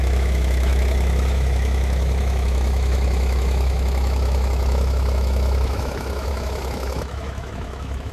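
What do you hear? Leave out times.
Tractor diesel engine running steadily while pulling a seed drill through tilled soil.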